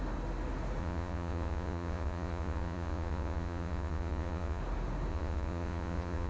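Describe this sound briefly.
Steady cabin noise of an Airbus A321neo in flight: a deep rumble of airflow and engines with a faint steady hum over it.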